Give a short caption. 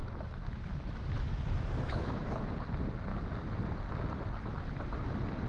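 Wind buffeting the microphone of a camera mounted on the outside of a moving car, over the rumble of tyres rolling on a gravel road. The noise is steady.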